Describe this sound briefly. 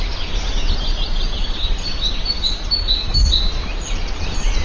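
Songbirds singing.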